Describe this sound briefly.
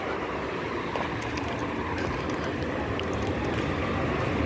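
Steady outdoor rumble that grows gradually louder, with a few faint clicks.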